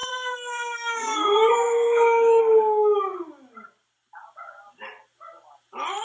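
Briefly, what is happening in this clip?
A Siberian husky howling along with a recording of his own howl played from a phone.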